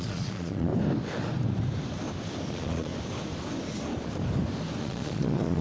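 Wind rushing and buffeting on the camera microphone as a snowboard slides downhill, with the board scraping over packed snow.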